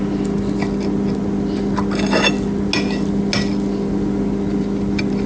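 A thin metal utensil scraping through pancake batter in a frying pan, then two sharp clinks of metal against the pan a little past halfway, over a steady low hum.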